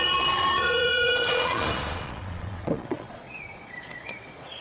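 German police two-tone siren sounding its alternating high and low notes, loud, then cutting off about two seconds in. A couple of sharp knocks follow a little under a second later.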